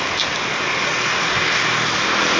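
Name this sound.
engine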